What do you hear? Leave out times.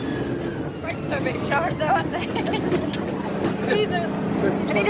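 Test Track ride vehicle running at speed, with a steady rumble and wind rushing past the microphone.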